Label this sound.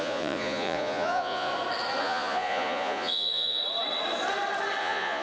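whistle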